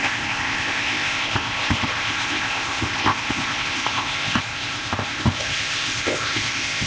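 Spice paste sizzling in a frying pan as beef skin, lemongrass and leaves are scraped in and stir-fried with a metal spoon, with a steady hiss. Scattered clicks come from the spoon knocking against the plate and the pan.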